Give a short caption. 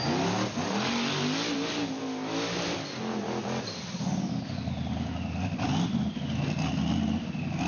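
Rock bouncer buggy's engine revved hard in repeated surges, its pitch rising and falling as it claws up a steep rocky climb. A thin high whine also glides down and back up in pitch.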